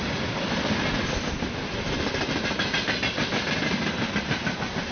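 Freight train wagons, tank cars and covered hoppers, rolling past close by in a steady loud rumble. From about halfway through there is a rapid run of wheel clacks over the track.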